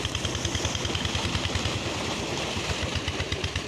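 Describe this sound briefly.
Old 16 HP diesel engine running steadily with a rapid, even chugging beat as it drives a tube-well pump, with water gushing from the outlet pipe into a brick tank.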